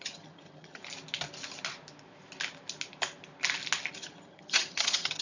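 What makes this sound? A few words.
plastic packaging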